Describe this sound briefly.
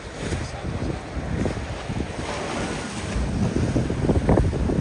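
Wind buffeting the microphone over the rush and splash of water along the hull of a motorboat under way. The rumble is uneven and gusty.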